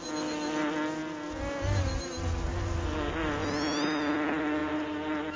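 Several flying insects buzzing, a droning buzz that wavers in pitch, with a few short high chirps about three and a half seconds in.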